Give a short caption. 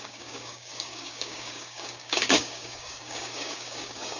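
Crinkly packaging of a yarn mystery bag being handled and opened.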